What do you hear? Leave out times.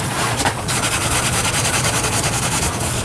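Pale blue Kalour coloured pencil scratching across paper in quick, short shading strokes.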